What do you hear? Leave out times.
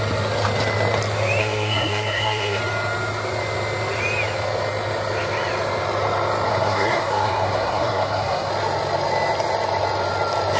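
Radio-controlled model excavators working: a steady motor hum.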